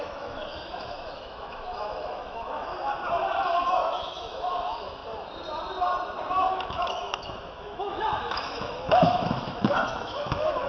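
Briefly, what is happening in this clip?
Basketball being bounced on a hardwood gym court during play, with indistinct voices of players and spectators throughout.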